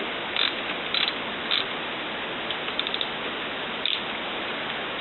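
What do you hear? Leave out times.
A few short metallic clicks and ticks as the oil filter screen plug on a GY6 scooter engine is worked loose by hand.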